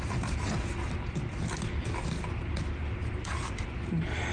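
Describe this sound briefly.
Eating sounds: a plastic fork clicking and scraping in an aluminium foil tray of shrimp ceviche, with the small clicks of chewing. The clicks are scattered and light.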